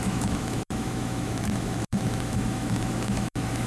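Steady low electrical hum and room noise picked up by the recording microphone, cutting out completely for an instant three times, with a faint soft tap near the middle.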